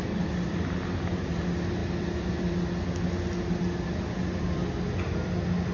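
Steady low mechanical hum made of a few held tones, with a couple of faint ticks.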